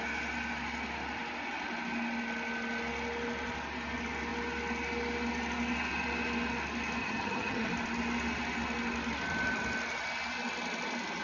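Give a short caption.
Old farm blower's engine running steadily, driving its 4.5-foot fan, with a steady hum and a rushing hiss of moving air.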